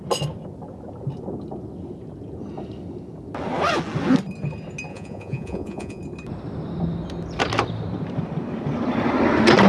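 A metal spoon stirring in a ceramic mug, a run of quick light clinks with a faint ringing, among soft handling sounds of a jar and mug. Near the end a louder rush of noise builds and ends in a sharp thud.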